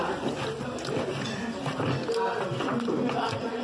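Voices of people talking in the background, with a few sharp knocks of a knife coming down on a wooden cutting board about halfway through and near the end.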